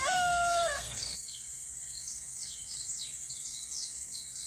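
A rooster crowing, the crow held and then dropping in pitch and ending about a second in, followed by small birds chirping in a quick repeated series over a steady high hiss.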